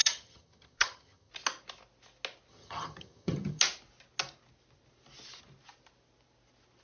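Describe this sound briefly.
Metal bottom cover of an HP EliteBook x360 laptop being pressed back onto the base, its retaining clips snapping into place in a series of irregular sharp clicks, some in quick clusters.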